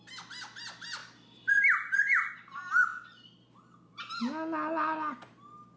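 Caged black-throated laughingthrush singing at night: quick runs of loud, slurred whistles, then a lower drawn-out note of about a second near the end.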